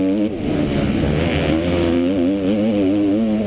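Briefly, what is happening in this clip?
KTM MX2 motocross bike's engine at racing speed, revving hard: the pitch climbs through each gear and drops back at every shift or roll-off, over and over.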